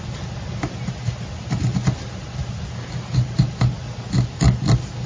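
Fine-point pencil scratching lightly over linen fabric in short, irregular strokes as a design is traced, over a steady low hum.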